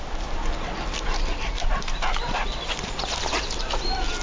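A dog moving about close by, with many irregular short clicks and scuffs.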